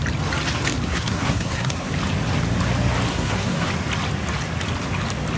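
Cooking oil pouring from a metal tin into a large wok of oil, splashing steadily with many small splatters, over a low rumble of wind on the microphone.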